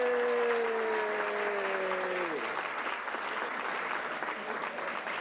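Audience applauding, with one voice holding a long note that slowly sinks in pitch and drops away about two and a half seconds in.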